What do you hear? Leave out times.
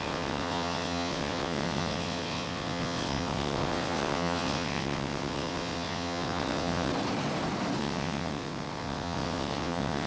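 Freight cars of a mixed freight train rolling past: a steady, loud rumble and rattle of steel wheels on rail and the cars' bodies, with no let-up.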